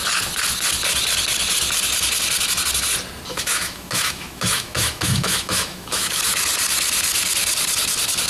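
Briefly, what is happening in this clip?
Sandpaper rubbed in quick back-and-forth strokes across the flat of a Victorinox chef's knife blade, polishing out scratches left by improper whetstone sharpening.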